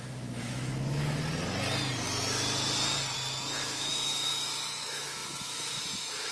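Volkswagen Syncro van's engine revving as it pulls away through deep snow, its pitch rising about one and a half seconds in, with a thin high whine over it for a few seconds. It gets fainter toward the end as the van drives off.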